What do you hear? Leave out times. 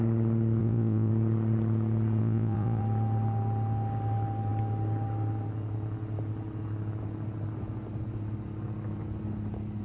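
Locomotive air horn sounding the grade-crossing signal at a distance: two long blasts, a short one.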